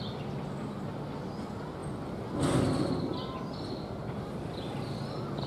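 Sheet-metal gate leaf clattering as it is swung open, one short loud rattle about two and a half seconds in, over a steady low hum.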